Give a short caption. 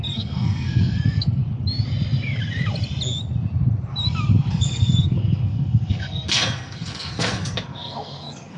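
A metal wire-panel gate and fence rattling and clanking in bursts as a dog jumps up against it and clambers over.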